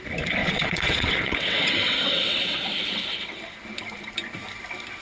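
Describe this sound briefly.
Scuba diver breathing through a regulator underwater.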